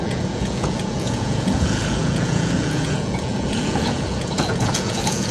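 Car engine idling with a steady low rumble, heard from inside the cabin.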